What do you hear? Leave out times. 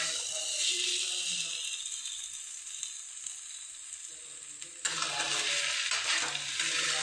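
Potato and jackfruit sabzi sizzling as it fries in a metal kadhai, while a metal spatula stirs it and scrapes the pan.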